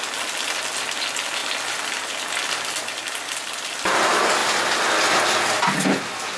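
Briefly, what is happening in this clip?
Oil sizzling steadily in a cast-iron takoyaki pan as the batter balls fry, with a few sharp clicks.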